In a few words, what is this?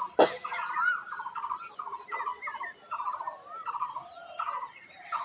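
birds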